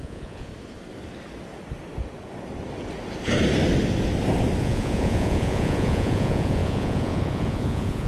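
Surf on a sandy beach: a low wash at first, then about three and a half seconds in a wave breaks loudly and its rush of water carries on, with wind buffeting the microphone.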